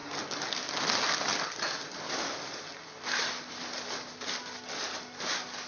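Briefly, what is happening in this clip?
Packing paper crinkling and rustling as it is crumpled and unwrapped by hand, the rustle swelling and fading in irregular bursts.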